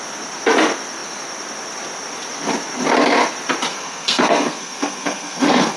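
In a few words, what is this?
handling noise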